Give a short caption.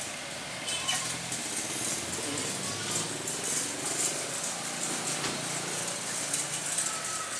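Busy street ambience from a moving cycle rickshaw: motorbike and vehicle engines running nearby, rattling, and scattered voices.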